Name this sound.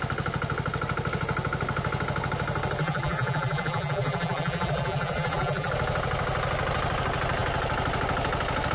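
tractor engine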